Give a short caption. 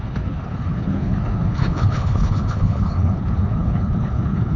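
A tram rolls past with a loud, steady rumble from its wheels. High-pitched wheel squeal comes and goes several times as the wheels run through the curved depot track.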